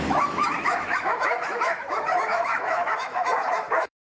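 Several dogs barking at once, many short barks overlapping in a dense chorus; it cuts off abruptly about four seconds in.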